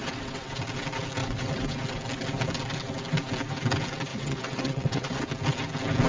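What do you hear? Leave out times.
Rain beating on window glass.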